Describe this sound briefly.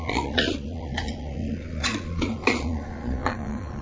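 Metal spatulas scraping and tapping on a sheet of frozen coffee ice cream on a stainless steel rolled-ice-cream cold plate, in short irregular strokes, over a steady low hum.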